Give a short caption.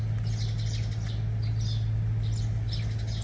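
Small birds chirping over and over, over a steady low hum that is the loudest sound.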